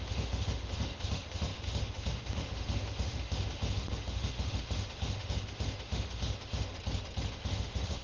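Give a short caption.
1968 Triumph TR6R's 650 cc parallel-twin engine idling steadily with an even, rapid exhaust beat.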